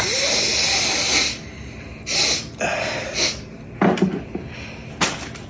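A person sniffing hard through the nose to take in sprayed perfume: one long drawn breath, then two shorter sniffs. A sudden short loud sound comes about three and a half seconds in.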